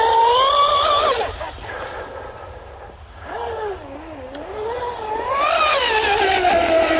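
Electric RC speedboat's motor whining at speed. The whine climbs in pitch to a peak about a second in, drops away and fades, then rises to another peak near six seconds and glides back down.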